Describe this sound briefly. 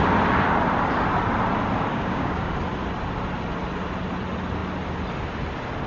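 City street traffic noise, a steady rush of passing cars.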